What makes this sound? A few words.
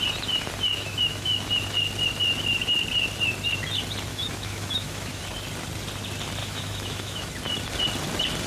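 bird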